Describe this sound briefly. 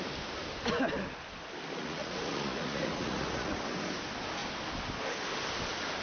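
Rushing whitewater of a Ganges rapid churning around the raft, a steady roar of water with wind buffeting the action-camera microphone.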